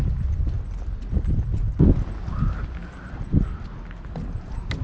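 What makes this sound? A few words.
footsteps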